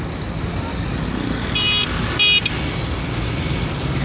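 Road and engine noise inside a moving car, with two short, high-pitched horn toots about two seconds in, half a second apart.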